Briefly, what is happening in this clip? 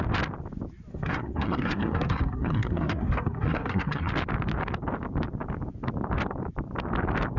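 Wind buffeting the microphone: a gusty, low-heavy rush with sharp flutters.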